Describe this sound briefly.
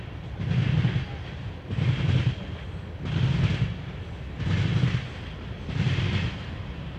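Freight train of tank cars and covered hopper cars rolling past.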